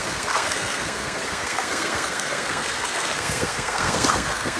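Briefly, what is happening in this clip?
Wind buffeting the microphone over the steady rush of river water.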